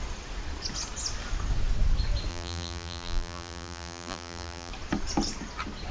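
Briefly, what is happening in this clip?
Outdoor rural ambience: small birds chirping now and then over a low rumble.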